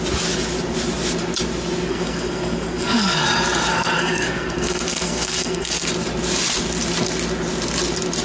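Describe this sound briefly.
A rolled-up diamond painting canvas being slid into its clear plastic sleeve: plastic rustling and rubbing.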